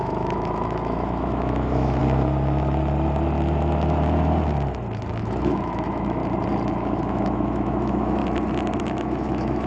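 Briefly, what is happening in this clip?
Engine of the vehicle carrying the camera, pulling away and accelerating.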